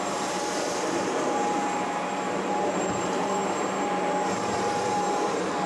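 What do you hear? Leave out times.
Shark Stratos corded stick vacuum running on carpet, its floor head pushed back and forth.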